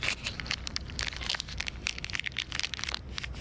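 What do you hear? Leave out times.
Stray cats eating close to the microphone.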